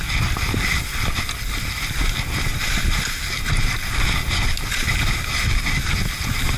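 Skis sliding and scraping over snow, with wind rumbling on the camera's microphone and a couple of sharp knocks, one right at the start and one about three and a half seconds in.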